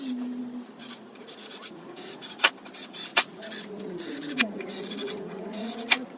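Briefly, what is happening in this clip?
Cordless drill working into a wooden crib rail in short runs, its motor pitch rising and falling as the trigger is squeezed and eased, with many sharp irregular clicks and knocks in between.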